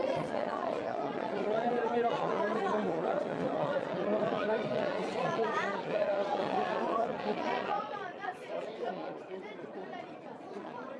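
A crowd of spectators talking and calling out over one another, with several voices at once close by. The chatter eases to a lower level for the last few seconds.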